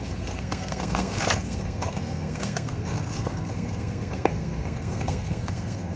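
Small cardboard box being handled and pried open by hand: scattered light taps, clicks and scrapes of the cardboard, with a louder scrape near the end, over a low steady background hum.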